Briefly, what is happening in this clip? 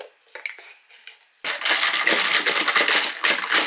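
Glass kitchen clatter: ice cubes clinking and knocking into a glass mason jar, with the jar and its lid knocking on the counter.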